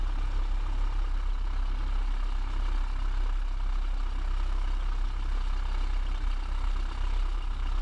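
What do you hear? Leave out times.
Cabin noise of a single-engine Cessna's piston engine and propeller: a steady, loud drone during landing rollout and taxi.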